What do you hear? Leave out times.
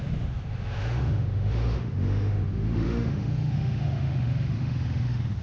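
ATV (quad) engines running and being revved as they are ridden, the pitch rising and falling again and again over a steady low drone.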